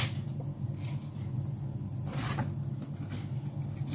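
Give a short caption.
Glossy paper catalogue rustling and crinkling as it is handled and smoothed flat: a few soft, scattered rustles.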